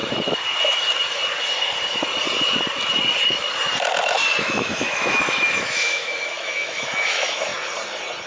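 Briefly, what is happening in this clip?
Saab JAS 39 Gripen's single Volvo RM12 turbofan whining steadily at taxi power.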